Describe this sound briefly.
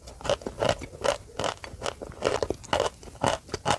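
Close-miked chewing of crunchy white chalk.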